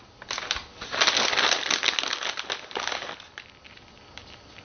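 Plastic resealable bag of shredded cheese crinkling as a hand digs out a handful. A dense crackly rustle lasts about three seconds, then stops.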